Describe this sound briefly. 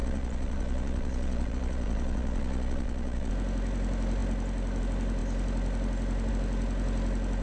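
A motor cruiser's engine running steadily as the boat moves slowly along the river, with an even hum that holds the same pitch throughout.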